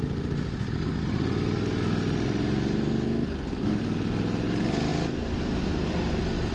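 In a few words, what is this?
motorcycle engine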